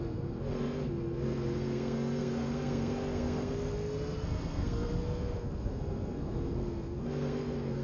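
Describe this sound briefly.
Street stock dirt-track race car's V8 engine heard from inside the cockpit, running hard lap after lap.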